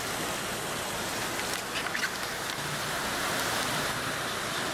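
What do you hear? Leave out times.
Steady rush of sea water and surf against a rocky shore, heard from a small boat.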